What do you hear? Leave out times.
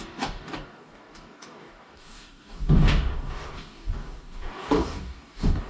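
Irregular knocks, clunks and scrapes of handling and fitting sections of stainless steel chimney flue pipe against a wooden wall, with a stretch of steady hiss in between and a loud thump near the three-quarter mark.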